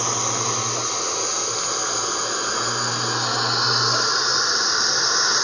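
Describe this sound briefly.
Hot water spouting from the La Marzocco Linea Micra espresso machine's hot water tap into a glass.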